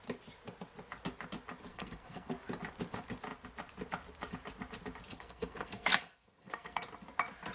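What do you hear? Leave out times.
The aluminium gearbox casing of a BE4 manual gearbox being rocked and tugged by hand on its gear shafts.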